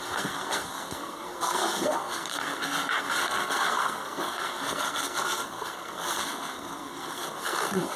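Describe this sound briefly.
Crepe paper rustling and crinkling as a large folded sheet is opened out and smoothed by hand.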